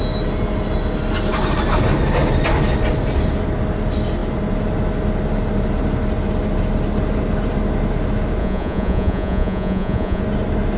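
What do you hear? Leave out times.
Coal train cars rolling slowly past, with short high squeals from the wheels over a steady rumble.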